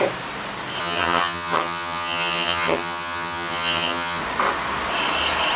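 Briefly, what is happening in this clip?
Steel knife blade being hand-sharpened, drawn stroke by stroke along a sharpening bar.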